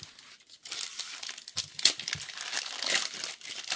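Crinkling and rustling of a foil trading-card booster-pack wrapper being handled and opened, dense and crackly from about a second in, with a few soft thumps.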